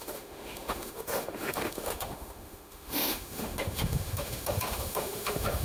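Steel fence wire being wrapped around itself with a hand wire-twisting tool: scattered light metallic clicks and scrapes. There is a louder scratchy rustle about three seconds in, and low muffled bumps through the second half.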